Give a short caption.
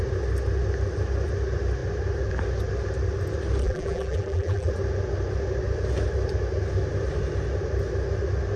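Steady low background rumble with a constant hum, broken by a few short clicks.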